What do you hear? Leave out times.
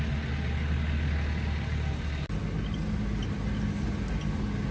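A 4x4's engine running steadily at low road speed, heard from inside the cab on a rough dirt track. The engine note changes abruptly.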